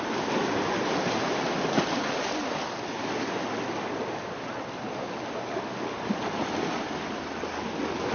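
Small sea waves breaking and washing over rocks and a pebble shore: a steady rushing surf that swells and eases.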